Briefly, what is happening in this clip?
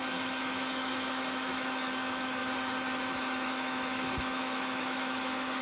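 Vacuum running steadily with a constant hum, its hose held at the entrance of a yellow jacket nest to suck up the wasps. Three faint ticks come through over the hum.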